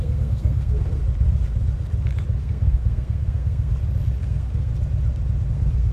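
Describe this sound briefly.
Wind buffeting the microphone outdoors.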